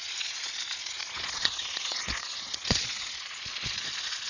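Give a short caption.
Steaks, bacon and vegetables sizzling steadily in seasoned iron pans and on a flat griddle plate over wood coals.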